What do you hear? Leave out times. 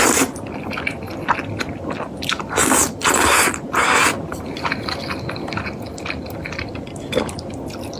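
A person eating jjajangmyeon (noodles in black bean sauce) close to the microphone.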